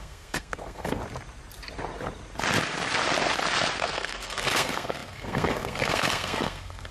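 Several bursts of close crunching and crackling with a few sharp clicks before them: footsteps on dry, clumpy tilled soil and a plastic fertilizer sack being handled.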